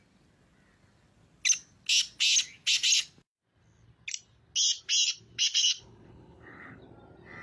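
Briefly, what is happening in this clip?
Black francolin (kala teetar) calling.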